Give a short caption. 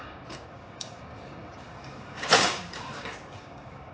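Kitchen scissors and a plastic piping bag being handled.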